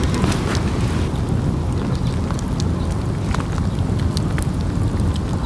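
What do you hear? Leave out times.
Wood campfire crackling, with irregular sharp pops and snaps over a steady low background.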